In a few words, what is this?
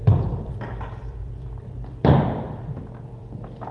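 footsteps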